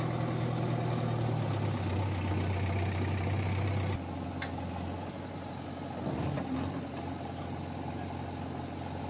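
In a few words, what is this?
backhoe loader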